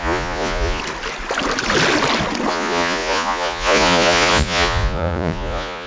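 Creek water splashing and swishing around wading legs in a shallow riffle, over the running stream; a single sharp knock about two-thirds of the way in.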